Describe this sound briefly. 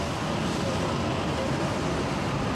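Steady highway traffic noise from vehicles passing at speed, with indistinct voices under it.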